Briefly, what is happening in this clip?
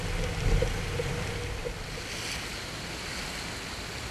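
Small motorboat running under way: a steady engine hum over low wind rumble and rushing water.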